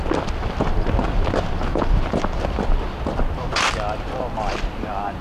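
Footsteps of a person running hard, about three quick strikes a second, slowing after about three seconds. A loud rustling burst comes about four seconds in, followed by a few short wordless voice sounds.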